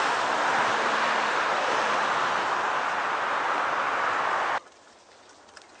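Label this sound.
ambient noise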